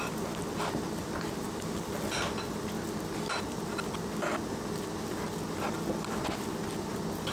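A fork and spatula stirring and mashing almond flour and Greek yogurt in a glass bowl into a crumbly dough, with a few separate scrapes and light clicks of the utensils against the glass.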